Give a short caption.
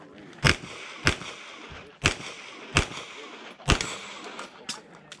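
Handgun shots fired rapidly in a practical shooting stage.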